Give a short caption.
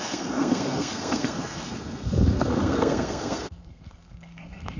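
Snowboard sliding over snow with wind buffeting the microphone.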